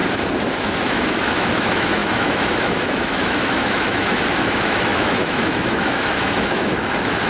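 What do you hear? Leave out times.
Steady road noise of a car driving.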